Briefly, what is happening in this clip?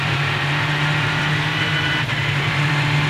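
Rally car engine running hard at a steady high speed, heard from inside the cockpit, changing up into sixth gear.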